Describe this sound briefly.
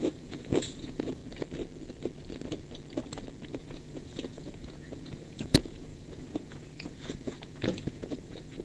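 Close-up eating sounds of a mouthful of fried rice with a crisp cracker (kerupuk).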